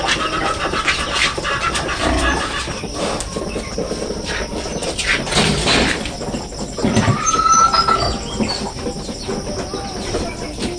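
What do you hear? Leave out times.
Chickens clucking on and off, with several sharp knocks in between.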